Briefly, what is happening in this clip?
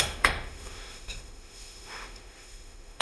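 Steel winding bars clinking and scraping in the winding cone of a garage door torsion spring as the tensioned spring is unwound by hand.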